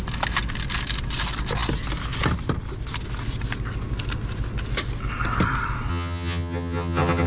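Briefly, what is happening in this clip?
Nissan pickup's engine idling steadily, heard from inside the cab, with scattered sharp clicks and rattles of small items being handled.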